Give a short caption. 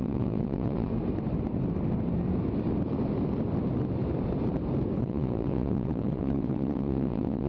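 Loud, steady rushing wind noise from air streaming over the microphone of a camera mounted on a small aircraft in flight, with a faint steady high whine above it.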